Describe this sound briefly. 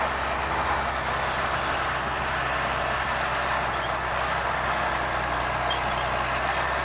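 Remote-control toy excavator working its arm and bucket in soil: a steady mechanical whirring from its motors and gears.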